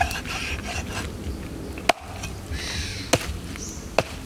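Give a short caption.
A cleaver chops a raw eel into chunks on a wooden chopping board: about half a dozen sharp, irregularly spaced chops, with softer scraping of the blade on the board between them.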